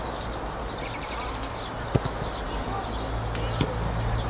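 Football being kicked on a grass pitch: a sharp thud about two seconds in and a lighter one nearly two seconds later, over field ambience with faint shouts of players and high chirps.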